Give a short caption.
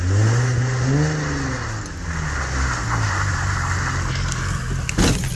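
Ford Mustang engine running.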